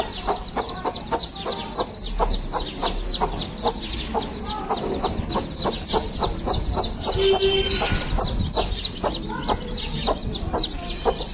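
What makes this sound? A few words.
chick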